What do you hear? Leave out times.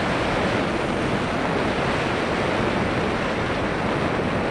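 Steady, loud rush of wind on the microphone of an action camera riding on an unpowered slope glider in flight, swelling and easing a little with the airflow.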